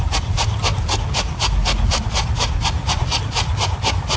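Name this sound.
dog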